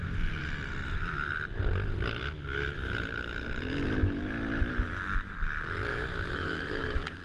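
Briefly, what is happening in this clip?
Kawasaki motocross bike's engine running hard under race load, its pitch rising and falling over and over as the throttle is opened and shut through the turns and straights, heard close from a camera on the bike.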